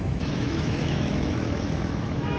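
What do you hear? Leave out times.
Street traffic: a steady engine rumble of passing cars and motorcycles.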